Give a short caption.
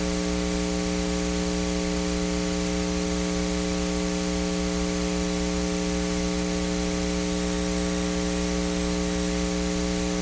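Steady electrical mains hum in the audio feed: a constant buzz of several evenly spaced tones that does not change, over a light hiss.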